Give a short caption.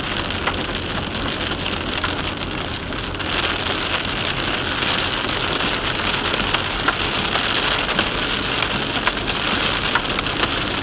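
Heavy rain pelting a moving car's windshield and roof, heard from inside the car, mixed with the hiss of tyres on the wet road.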